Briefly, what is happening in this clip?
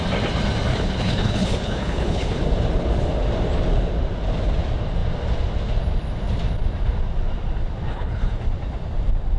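Electric passenger train, a New Jersey Transit consist, passing at speed close by: a loud, steady rush of wheel and rail noise with clickety-clack over the rail joints and a faint high wheel whine.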